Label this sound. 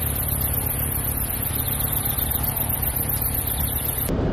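car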